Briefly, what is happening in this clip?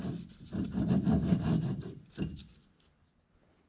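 Clutch discs in a transmission clutch pack being worked and twisted by hand to line them up.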